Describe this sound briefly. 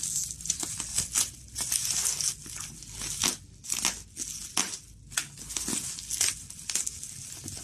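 Black plastic parcel wrapping and packing tape being torn and crumpled open by hand: irregular crinkling of plastic broken by short sharp rips.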